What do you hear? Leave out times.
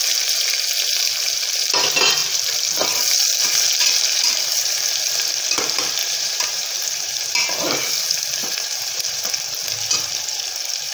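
Three sliced onions frying in hot oil in a pan: a steady sizzle with a few scrapes and knocks as they are stirred.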